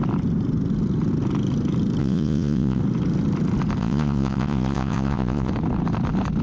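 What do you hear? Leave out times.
Briggs & Stratton LO206 single-cylinder four-stroke kart engine running hard, heard from the kart itself amid a pack of other karts.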